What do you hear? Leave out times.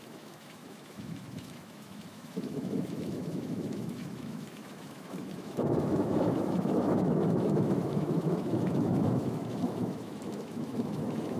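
Thunder rolling over steady rain.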